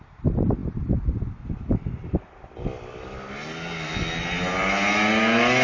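Quad bike (ATV) engine approaching and accelerating: its pitch rises and it gets steadily louder over the last three seconds. Before that come a few short low rumbling bursts.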